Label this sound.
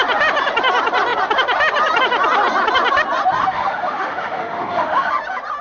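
laughter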